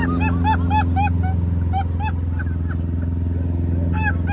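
Single-engine light aircraft's piston engine and propeller droning steadily in the cockpit during the takeoff climb. Over it come short high-pitched chirps or cries in quick runs, several a second, most densely in the first second and again near the end.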